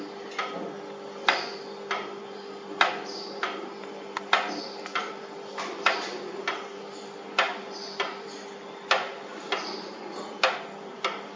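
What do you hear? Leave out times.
Jolema weight-driven pendulum wall clock ticking.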